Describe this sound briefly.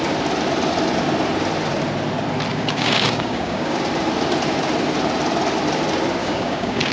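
Clothing and a plastic trash bag rustling and crinkling as garments are picked up and handled, in several short bursts, over a steady background hum.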